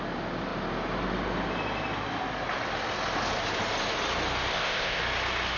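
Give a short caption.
A heavy diesel lorry drives slowly past close by over the level crossing.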